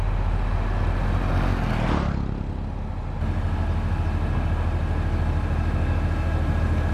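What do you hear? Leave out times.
Heavy diesel engines of road-building machines running steadily.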